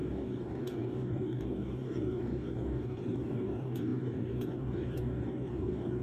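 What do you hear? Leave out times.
Steady, unbroken low rumble of a passenger airliner cabin with the engines running on the ground before takeoff. A few faint ticks are scattered through it.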